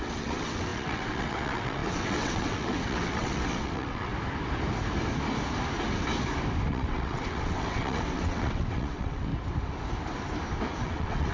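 Freight train of open spoil wagons rolling past on curved track: a steady rumble of steel wheels on rail with a few clacks over the track.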